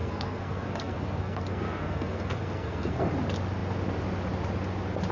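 Steady low mechanical hum, like a motor or engine running, with a few faint taps scattered through it.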